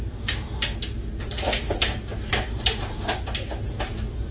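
Cats' paws tapping and batting against a TV screen: about a dozen light, irregular taps over a low steady hum.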